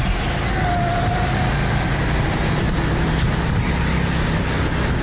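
Go-kart engine running hard at racing speed, heard from onboard the kart, steady throughout with a broad rushing noise over it.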